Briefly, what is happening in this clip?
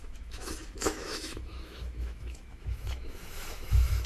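A person biting into and chewing a folded chicken burger close to the microphone. The bites and chewing come unevenly.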